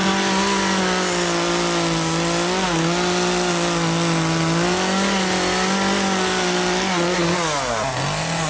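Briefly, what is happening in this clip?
Chainsaw running at high revs through the whole stretch while carving wood, its engine note dipping and recovering several times as the chain bites into the wood under load.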